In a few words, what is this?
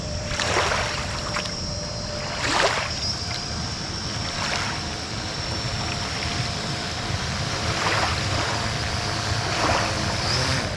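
RC boat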